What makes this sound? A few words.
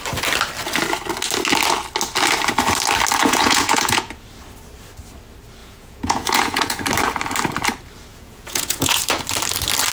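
plastic wrapper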